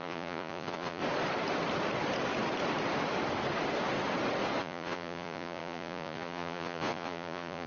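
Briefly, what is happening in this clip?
River water rushing steadily over rocks, a loud, even rush.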